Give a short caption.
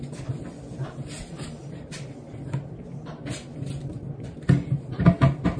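A cloth wiping a porcelain toilet tank lid and seat.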